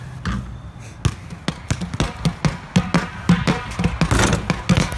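Basketball bouncing on hard pavement: a rapid run of sharp bounces, about four a second.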